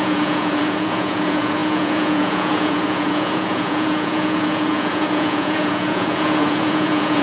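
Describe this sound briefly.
Large lathe running steadily while facing a big metal flange: a constant hum over an even machine noise.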